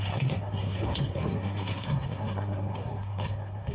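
Wooden spoon stirring diced yam and tilapia in a metal pot of soup: a handful of soft knocks and wet squishing, most in the first two seconds, over a steady low hum.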